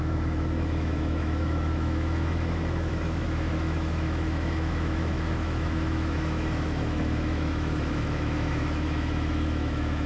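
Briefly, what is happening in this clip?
ODES 650 ATV engine running while the quad is ridden.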